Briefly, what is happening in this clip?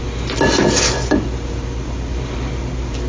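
Small metal spoons clinking and scraping against a stainless steel mixing bowl and a metal cookie sheet while scooping cookie dough.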